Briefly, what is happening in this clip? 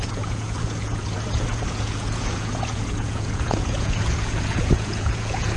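Water rushing and splashing along the hull of a WindRider 16 trimaran under sail, with wind buffeting the microphone.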